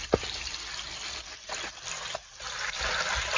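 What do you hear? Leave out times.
Hot oil sizzling and crackling as thin round chip slices deep-fry in a pan.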